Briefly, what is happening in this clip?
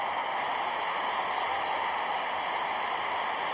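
Steady hiss and surface noise from a 1938 newsreel's optical film soundtrack.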